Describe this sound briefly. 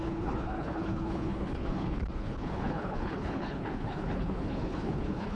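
Interior ride noise of a 2011 Gillig Advantage transit bus under way: steady engine and road noise, with a drivetrain tone that rises and falls in pitch as the bus changes speed.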